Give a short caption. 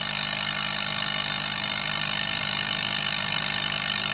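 Small electric air pump humming steadily as it pushes air down a tube into slime, inflating it into a bubble.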